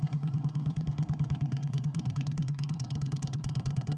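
2013 Harley-Davidson Ultra Classic's 103-cubic-inch fuel-injected V-twin idling steadily through aftermarket slip-on mufflers, a quick even pulse of exhaust beats. A real healthy idle, with no strange noises from the motor.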